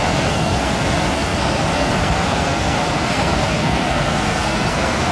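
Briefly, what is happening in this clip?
Steady rush of water pouring over a small concrete spillway into the pool below.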